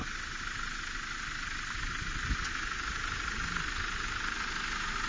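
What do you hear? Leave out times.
Air hissing steadily out of a Nissan Patrol's tyres through Staun automatic tyre deflators, letting the pressure down to about 24 to 26 PSI for a rough rocky trail. The hiss grows slightly louder.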